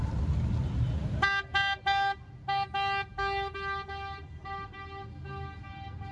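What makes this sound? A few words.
car horn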